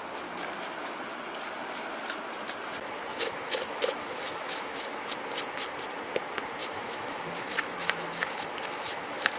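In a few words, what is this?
scraping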